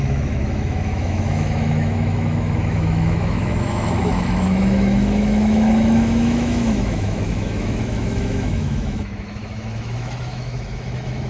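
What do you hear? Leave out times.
Truck engine running on the road.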